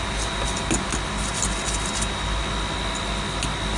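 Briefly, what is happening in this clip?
Small clicks, taps and rubbing from an iPhone 7 logic board and tools being handled on a workbench, a few taps louder than the rest. Under them a steady low electrical hum with a faint high whine.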